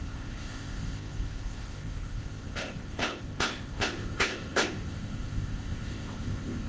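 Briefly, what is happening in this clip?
Steady rumble of city street traffic.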